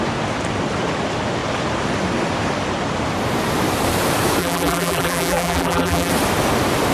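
Whitewater rushing over a river block ramp, a loud steady hiss of water that grows brighter and a little louder about three seconds in as the boat draws into the rapid.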